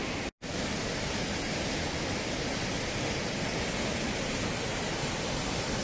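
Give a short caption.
Steady rushing of a muddy, rain-swollen mountain torrent pouring through a rocky gorge and over a waterfall.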